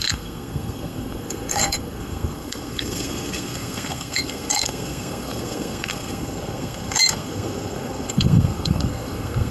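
Long sticks of ice dropped one at a time into a tall drinking glass, knocking against the glass and each other: several sharp clinks with a short glassy ring, the loudest about three-quarters of the way through, then a duller low knock near the end.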